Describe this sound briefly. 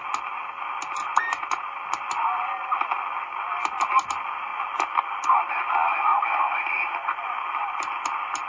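CB radio receiver hissing with static through its speaker while the channel selector is stepped down through the channels.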